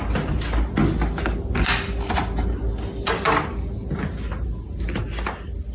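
Footsteps and handling noise of a hand-held phone carried through a house: irregular soft knocks and clicks over a low rumble, with one sharper click about one and a half seconds in.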